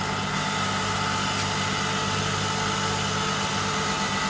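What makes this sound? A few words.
machine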